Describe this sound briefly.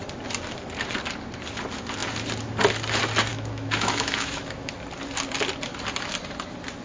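Clear plastic bags holding plastic model-kit parts trees crinkling and rustling as they are handled and packed back into a cardboard box.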